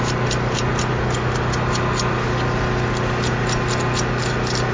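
Metal wire brush scrubbing the pad-clip seats of a front brake caliper bracket clean, a quick run of short scratchy strokes at about five a second.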